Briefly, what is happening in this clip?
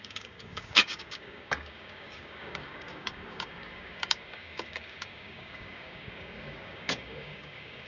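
Loose steel bolts clinking against a metal parts tray.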